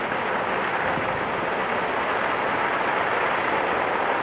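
Fireworks display crackling as a steady dense hiss, with no single distinct bang.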